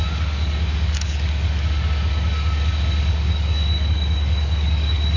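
Union Pacific freight train's diesel locomotives approaching, a steady low engine rumble with a faint steady high whine above it. A brief clatter comes about a second in.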